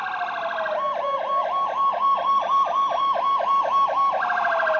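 Fire department sirens on responding apparatus. A siren wails downward, switches to a fast yelp for about three seconds, then wails downward again, with a second rapidly pulsing siren tone over the falling parts.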